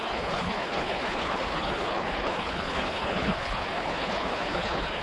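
Steady rushing of a flowing stream, with wind buffeting the microphone as a low rumble.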